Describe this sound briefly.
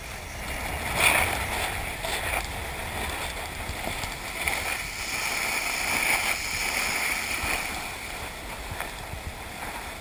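Skis sliding over packed, groomed snow on a downhill run: a steady scraping hiss.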